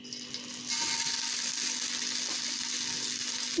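Steamed chicken pieces lowered into hot oil in a pan for shallow frying. A faint hiss starts just after the beginning and grows to a steady sizzle about a second in.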